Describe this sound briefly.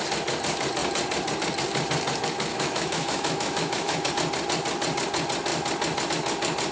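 CNY computerized embroidery machine stitching a test design: the needle runs at a fast, steady rhythm while the hoop carriage moves the fabric.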